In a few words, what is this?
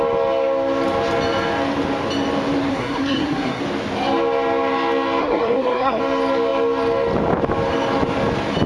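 train horn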